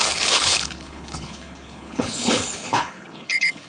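Thin plastic shopping bag being crumpled and folded by hand: a burst of crinkling at the start and another about two seconds in. A short high beep sounds near the end.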